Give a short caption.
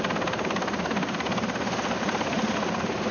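MH-60R Seahawk helicopter lifting off and hovering close by, its two turboshaft engines and main rotor making a loud, steady noise.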